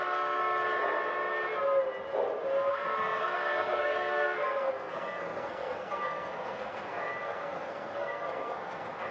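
Lionel K4s model steam locomotive's sound system blowing a long multi-tone steam chime whistle, strongest in the first half and then softer, over the rolling noise of the model freight cars.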